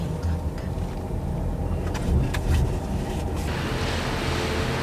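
Low steady road rumble of a car, heard from inside, with a few faint clicks. About three and a half seconds in it gives way to a steady hiss of surf on the beach.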